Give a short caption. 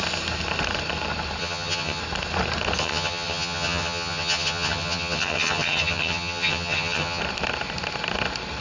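Polaris four-wheeler riding a rough dirt trail: the engine runs steadily underneath a constant clatter of rattles and sharp knocks as the machine jolts over ruts and stones.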